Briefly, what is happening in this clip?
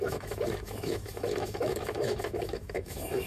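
Irregular clicks, knocks and light metallic rattles of hand work with a 10 mm wrench and bolt on an SUV door fitting, a handful of sharper knocks standing out among them.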